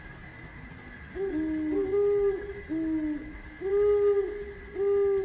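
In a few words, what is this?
hooting calls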